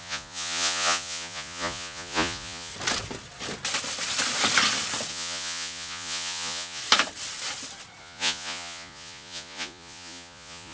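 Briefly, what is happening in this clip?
Scattered sharp knocks of footsteps on a slatted bamboo floor.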